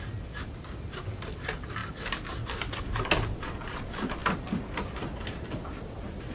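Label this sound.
cricket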